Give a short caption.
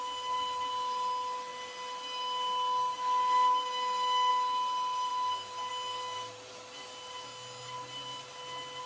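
CNC router spindle running with a steady high whine while its bit carves a wooden door panel, the rasping of the cut wood rising and falling as the bit works.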